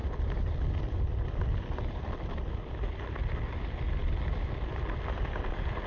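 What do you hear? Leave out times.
Wind buffeting the microphone while riding, over a steady gritty crunch of narrow tyres rolling through sand and dirt.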